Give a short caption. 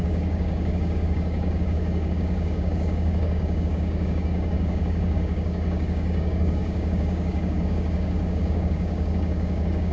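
Diesel engine of an Alexander Dennis Enviro 200MMC single-deck bus, heard from inside the passenger saloon, idling with a steady low hum.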